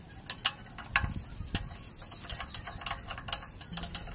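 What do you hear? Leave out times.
Scattered metal clicks and taps of a spanner working the bolt of a Kamco power tiller's fan-belt tension pulley.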